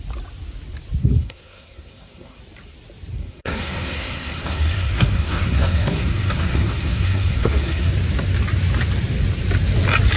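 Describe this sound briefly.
Hands scooping and splashing in a shallow trickle of stream water, with small clicks and splashes.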